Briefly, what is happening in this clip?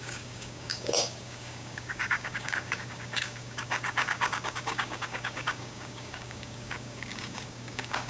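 Metal tool scraping and cracking pressed eyeshadow out of its pans: scattered sharp clicks and scratchy runs, with bursts of rapid scraping, over a faint steady hum.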